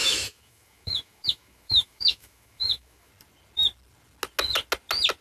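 Newly hatched chicken chick peeping: about ten short, high peeps, each dropping at the end, spaced irregularly. A brief rush of noise comes right at the start, and a run of sharp clicks falls between the peeps near the end.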